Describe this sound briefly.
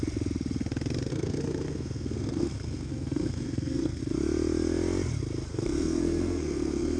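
Dirt bike engine heard from on board the bike, its pitch rising and falling again and again as the throttle is opened and closed over a muddy trail.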